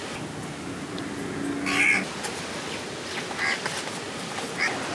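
An animal calling three times in short calls, the first about two seconds in and the loudest.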